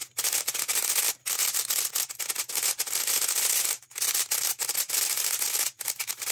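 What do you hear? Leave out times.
Plastic pieces of a freshly lubed budget MeiLong 3x3 speed cube clicking and clacking as its layers are turned rapidly by hand, a fast, continuous run of turns broken by a few brief pauses. The cube is being scrambled to work the newly applied lube evenly through it.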